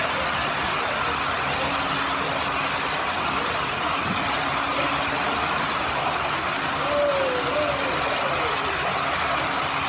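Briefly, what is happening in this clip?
Steady rolling rumble of a long model passenger train running past on its track, over the continuous background noise of a busy exhibition hall.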